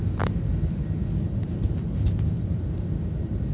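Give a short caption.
Jet airliner's engines at takeoff power heard from inside the cabin: a loud, steady rumble through the takeoff run and initial climb.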